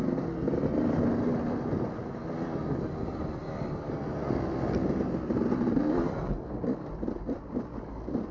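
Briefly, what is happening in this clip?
Dirt bike engine heard close up from a helmet-mounted camera as it is ridden on a trail, its revs rising and falling again and again.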